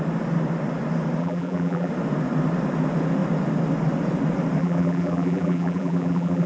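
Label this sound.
crow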